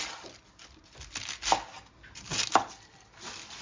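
Kitchen knife slicing through a head of iceberg lettuce on a wooden cutting board: several crisp, crunching cuts, with the loudest two near the middle.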